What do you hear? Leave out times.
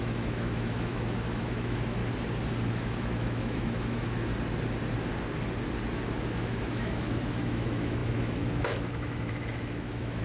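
A steady low mechanical hum over a constant rushing noise.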